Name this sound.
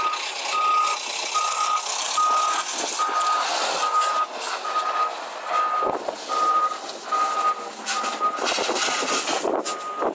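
reversing alarm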